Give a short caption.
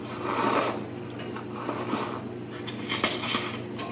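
A person slurping instant cup noodles and broth from a spoon, a series of about five short slurps.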